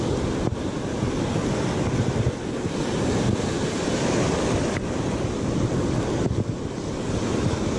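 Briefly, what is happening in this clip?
Ocean surf breaking and washing through the shallows close to the microphone, swelling and easing with each wave, with wind buffeting the microphone.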